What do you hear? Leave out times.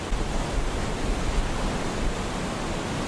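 Steady rushing noise with low rumbling gusts underneath.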